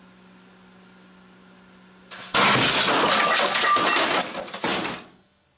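A microwave oven hums steadily. About two and a half seconds in, the sealed, water-filled wine bottles heating inside it burst in a steam explosion: a sudden, very loud blast, then about three seconds of loud noise as glass and parts of the oven fly. The noise cuts off sharply, and the hum has stopped.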